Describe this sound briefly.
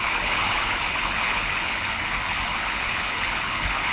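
Wind rushing over a helmet-mounted microphone as a dirt bike cruises at steady road speed, its engine running evenly underneath. The rush of wind stays loud and unchanging throughout.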